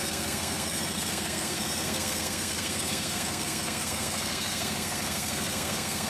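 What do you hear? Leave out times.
Sawmill band saw machinery running with a steady engine-like drone.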